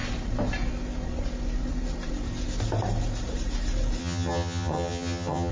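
Wooden rolling pin rolling out a floured chapati dough ball on a round wooden board: soft rubbing strokes with a few light wooden knocks.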